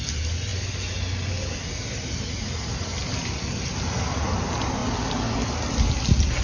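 Garden hose spray nozzle spraying water onto a scooter's rear wheel and engine, a steady hiss of spray, with a louder low bump about six seconds in.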